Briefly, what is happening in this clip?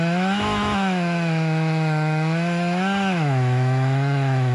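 Chainsaw held at full throttle in a chainsaw mill, ripping lengthwise through a pine log to cut a slab.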